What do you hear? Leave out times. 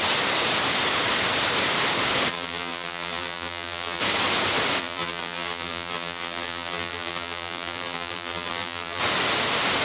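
Steady, even rushing of a large waterfall.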